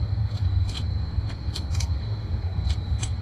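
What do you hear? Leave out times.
Light, irregular metallic clicks and taps of a rocker arm holder and its bolts being handled and lifted off a Honda CB700SC cylinder head, over a low steady hum.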